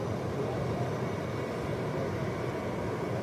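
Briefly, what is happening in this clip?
Twin Williams FJ44 turbofans of a Cessna Citation CJ1 business jet running at taxi power, a steady loud jet drone heard from behind the aircraft.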